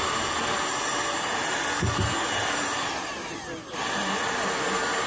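Cordless drill running at speed, boring through the thin plastic housing of a wireless modem. It winds down and stops briefly about three and a half seconds in, then starts again.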